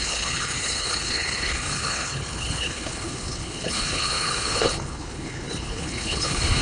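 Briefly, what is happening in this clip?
CAT 235 excavator working.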